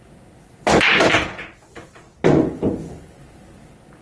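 A 9-ball break shot on a pool table: the cue strikes the cue ball, which hits the rack about a second in with a loud clatter of balls knocking together. A second, quieter run of clicks follows about a second and a half later as the spreading balls collide again.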